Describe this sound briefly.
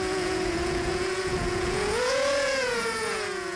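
FPV racing quadcopter's electric motors and propellers whining in flight, heard from its onboard camera.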